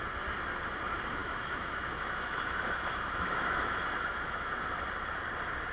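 Steady rush of river whitewater around an inflatable raft, with a single brief low thump about five and a half seconds in.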